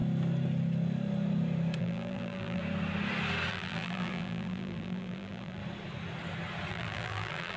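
Refrigerator compressor running with a steady low hum while it pumps air out of the opened refrigerant circuit through the copper process tube, a compressor 'body vacuum'. A short hiss comes about three and a half seconds in.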